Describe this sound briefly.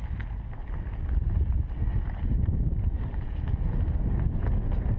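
Wind rumbling on the microphone of a bicycle-mounted camera while riding a gravel trail, with rolling tyre noise and many small knocks and rattles from the bumps.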